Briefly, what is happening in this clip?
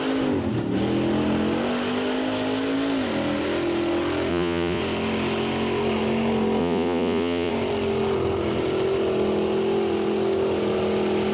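Engines of lifted mud trucks running hard at high revs while driving through a mud pit.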